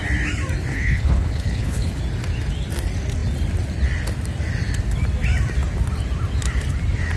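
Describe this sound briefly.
Birds calling.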